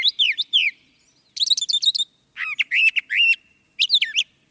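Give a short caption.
Brown thrasher singing: four short phrases of quick, varied notes, each a different pattern, with brief pauses between them.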